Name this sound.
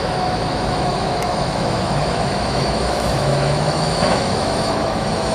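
traffic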